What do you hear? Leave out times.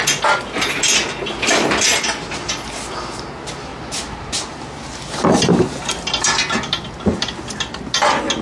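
Hand tools and metal hardware clinking and knocking in an engine bay, in irregular clusters with short pauses between.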